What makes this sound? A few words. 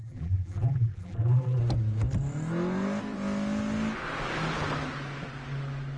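vehicle engine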